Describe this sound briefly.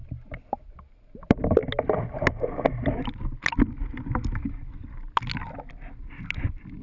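Water sloshing, gurgling and rushing past a camera mounted on a speargun as it dips in and out of the surface, with frequent irregular knocks and clicks from the gun being handled.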